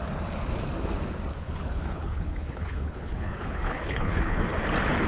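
Rough sea surf washing and breaking around rocks, heard from right at the water surface, with wind buffeting the microphone. A wave surges louder near the end, and the sound drops out for an instant just before the end.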